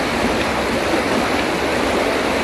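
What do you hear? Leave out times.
Shallow mountain river rushing steadily over rocks and stones.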